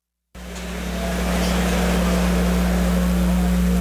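A steady low hum fades in about half a second in, over a faint hiss of open-air venue noise.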